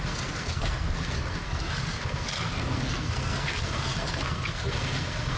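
Wind buffeting the microphone with a steady low rumble, over the hiss of the sea washing against the seawall.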